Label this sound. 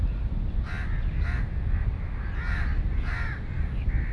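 crow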